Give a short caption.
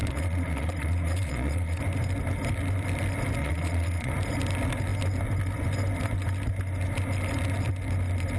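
Road and wind noise of a bicycle ride on wet pavement, picked up through a seat-post-mounted GoPro Hero 2: a loud, steady low drone that never lets up.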